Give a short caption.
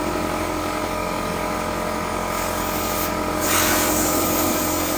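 Compressed-air blow gun giving several short hissing blasts, blowing dust out of holes drilled in a concrete foundation to clean them for epoxied rebar. Under it a pancake air compressor runs with a steady drone.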